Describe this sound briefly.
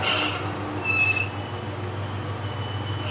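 Single-car diesel railcar approaching and pulling in.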